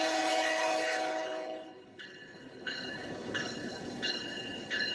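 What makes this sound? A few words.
train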